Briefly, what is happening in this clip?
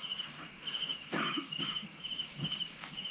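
Night insect chorus: a steady high drone of insects with a cricket-like chirp repeating in an even pulse throughout. A few faint rustles and a single click break in now and then.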